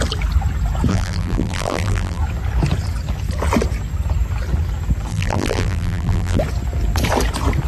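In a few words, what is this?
boat paddle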